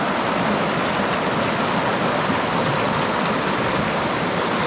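A fast mountain river running strong over rocks: a steady, even rush of water.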